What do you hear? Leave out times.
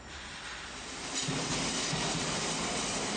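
Odakyu commuter train running past the platform on a tight curve.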